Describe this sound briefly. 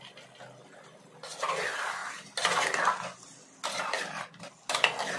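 A spatula stirring a thick curry gravy in a metal pot, with irregular scrapes and clinks against the pot's sides.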